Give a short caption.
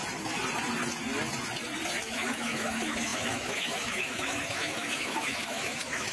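Water pouring from bamboo pipes and splashing into a bamboo wishing well, a steady, even splashing.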